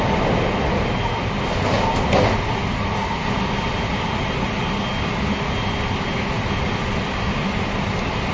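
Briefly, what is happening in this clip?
Running noise of a JR West 223 series 6000-subseries electric train heard from inside the car: a steady rumble of wheels on rail as it crosses a steel truss bridge.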